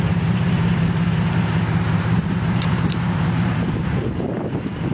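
Car engine idling: a steady low hum that thins out and drops a little near the end.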